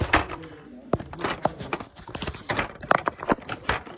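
A quick, irregular run of clicks and knocks from hard plastic pieces being handled and knocked together.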